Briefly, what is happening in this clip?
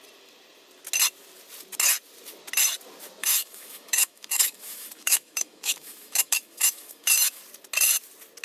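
Metal shovel blade scraping across a concrete court, clearing packed dirt and grass.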